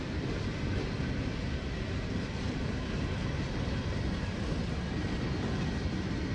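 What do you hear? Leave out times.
Empty railway hopper cars rolling past at low speed, a steady rumble with their steel wheels clacking over the rail joints.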